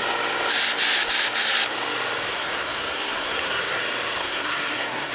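Electric disc sharpener running with a plane blade held on its spinning abrasive disc: a steady motor hum under a grinding hiss. About half a second in come four short, loud hissing bursts in quick succession.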